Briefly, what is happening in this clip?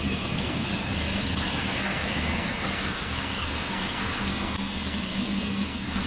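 A high-velocity pet dryer blowing air through its ribbed hose onto a wet toy poodle's coat, running steadily with a constant low hum.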